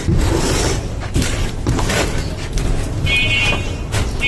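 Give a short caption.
Gloved hand wiping and smoothing wet gypsum plaster over a round ceiling-rose mould: soft swishing.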